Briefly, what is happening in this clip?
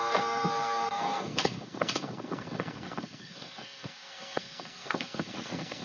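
Pneumatic brad nailer firing sharp single shots into a wooden ring frame, about seven in all, spread out with wooden pieces handled and knocked in between.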